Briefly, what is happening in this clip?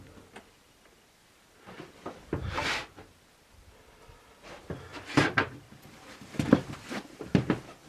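Irregular knocks, clunks and scrapes in a small room from someone handling wooden cabinet doors and a drawer and stepping over debris, with short quiet gaps between them.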